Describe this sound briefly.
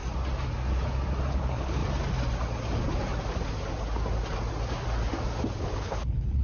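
A vehicle being driven in heavy rain: a low engine drone under a loud, steady hiss of rain and tyre noise.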